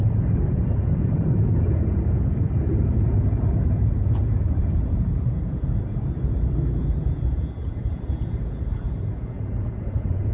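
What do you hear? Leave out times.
Jet aircraft engine noise.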